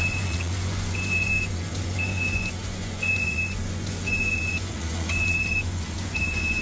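Seatbelt warning chime of a 2025 Can-Am Maverick R X RS side-by-side, a short high beep repeating about once a second because a seatbelt is unfastened. Underneath it is the steady low running of the machine's turbocharged three-cylinder engine.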